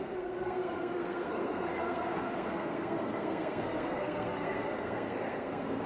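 R46 subway train running past a station platform: a loud, steady rumble and rattle of steel wheels on rail, with a motor whine that slowly falls in pitch.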